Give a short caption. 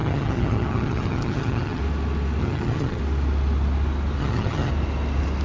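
Feral pigeons cooing around the feeding spot over a steady low rumble.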